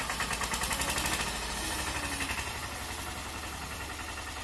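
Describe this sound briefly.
Diesel engine of a Preet tractor with a front loader running steadily, its sound swelling and easing several times as the loader works.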